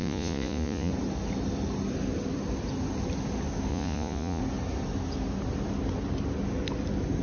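A steady low mechanical drone with a constant hum that does not change. A single sharp click sounds near the end.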